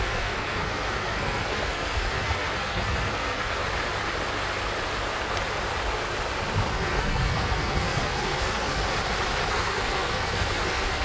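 Steady rushing outdoor noise with wind buffeting the microphone in low, fluttering rumbles, growing a little louder in the second half.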